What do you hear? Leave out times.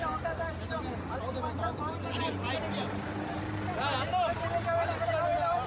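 Men's voices in a loud street exchange.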